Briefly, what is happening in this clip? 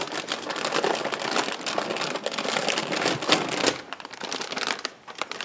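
Plastic packaging crinkling and rustling as it is handled and pulled out of a cardboard box, including a metallized anti-static bag.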